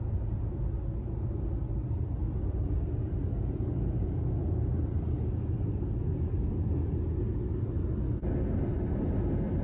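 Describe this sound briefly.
Road noise of a car driving at freeway speed, heard from inside the car: a steady low rumble of tyres and wind.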